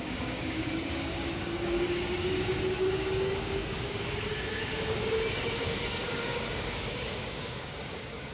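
Kintetsu electric commuter train pulling away from a station and running past: the traction motors whine with a pitch that rises slowly as the train accelerates, over steady wheel-on-rail rumble. The sound fades near the end as the last car goes by.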